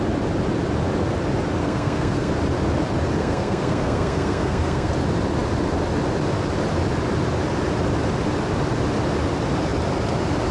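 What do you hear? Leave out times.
Steady rush of river water flowing over rocks.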